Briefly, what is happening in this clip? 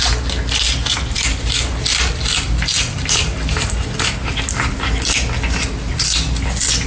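A cat biting and chewing a crisp lettuce leaf held in a hand.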